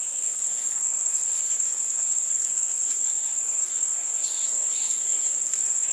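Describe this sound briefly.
Steady high-pitched insect chorus.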